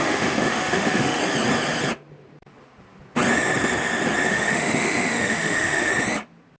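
Electric food chopper, its motor head on a glass bowl, run in two bursts of about two and three seconds to mince cubed raw meat. The motor whines steadily, rising slightly in pitch partway through the second burst, and stops abruptly each time.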